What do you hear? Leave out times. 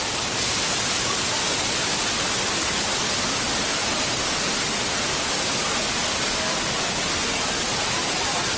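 Düden Waterfall plunging into the pool below: a loud, steady rush of falling water.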